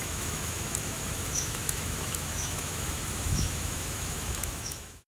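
Outdoor ambience: a steady high insect drone over a low background hiss, with a short high chirp about once a second and a few faint ticks. The sound cuts off abruptly just before the end.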